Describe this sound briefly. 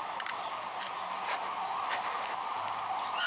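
Emergency-vehicle siren.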